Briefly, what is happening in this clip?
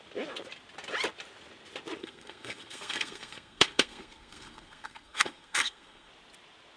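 Light metal clinks and rattles of a folding stove's wire grill grate being handled and packed away in a canvas bag, in irregular bursts of short, sharp clicks with handling rustle in between.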